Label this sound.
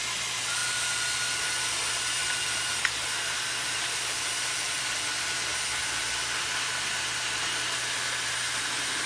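toy motor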